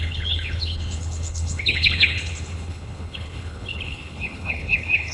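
Nightingale singing in phrases of rapid repeated notes, with three loud strokes about one and a half seconds in and a run of repeated notes near the end.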